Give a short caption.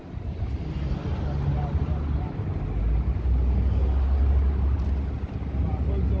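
Street traffic heard from a moving horse-drawn carriage.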